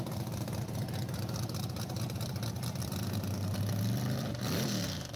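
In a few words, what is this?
car engine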